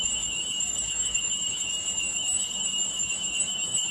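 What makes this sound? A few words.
bell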